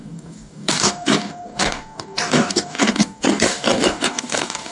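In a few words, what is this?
plastic bottle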